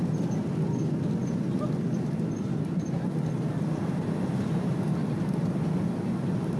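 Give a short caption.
Cabin noise of an Airbus A330-300 at takeoff thrust: the jet engines and the rush of air over the fuselage make a loud, steady, deep noise through the takeoff run and initial climb.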